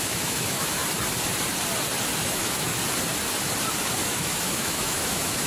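Steady rushing of a waterfall cascading down tiers of rock ledges.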